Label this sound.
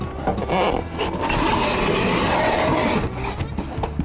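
foam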